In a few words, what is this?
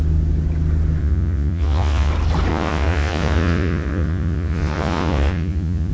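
waves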